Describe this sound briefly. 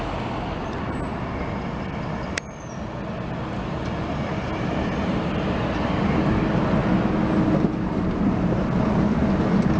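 Translohr rubber-tyred tram passing close by.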